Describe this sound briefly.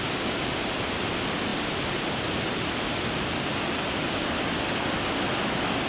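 Waterfall in heavy flow: a loud, steady rush of falling water.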